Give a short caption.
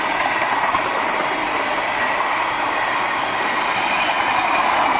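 Freight train's container wagons rolling past close by, a steady loud noise of steel wheels on the rails.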